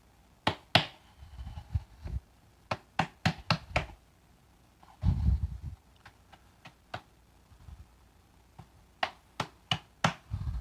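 Bagel dough being kneaded by hand on a floured mat: irregular sharp slaps and taps, with three short stretches of dull thumping as the dough is pressed and turned.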